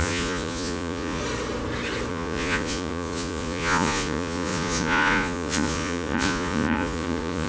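Silicone spatula stirring and scraping thick hot-process soap paste in a crock pot, soft squelching scrapes, then a few sharp knocks against the pot a little after five and a half seconds in, over a steady low hum.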